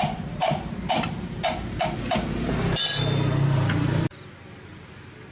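Hammer blows on metal, about two a second, each ringing briefly, around eight strikes. They are followed by a louder, steady, rough noise for about a second and a half that cuts off suddenly, leaving only a low background hiss.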